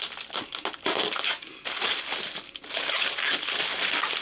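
Packaging crinkling and rustling in irregular bursts, with sharp crackles, as it is handled and pulled away from a hardcover book being unwrapped.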